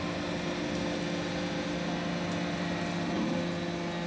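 Briquetting press running, giving a steady mechanical hum with several held tones from its hydraulic drive as it cycles the ram.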